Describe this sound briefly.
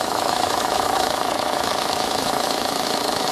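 Electric banknote counting machine running, a loud steady whirring rattle of bills being fed through.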